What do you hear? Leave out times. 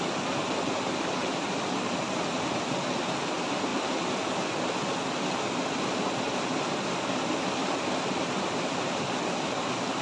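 Mountain stream tumbling over a small rocky cascade: a steady, even rush of water.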